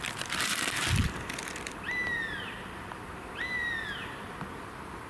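A bird of prey calls twice, two drawn-out cries that slide downward in pitch, about a second and a half apart. Just before them, about half a second in, comes a brief louder rustle of the crumpled foil balloon being handled.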